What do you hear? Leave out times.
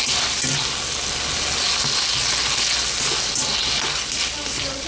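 Chicken, shrimp and julienned carrots sizzling in hot oil in a wok while being stirred with a slotted spoon, with the spoon scraping and knocking against the pan now and then.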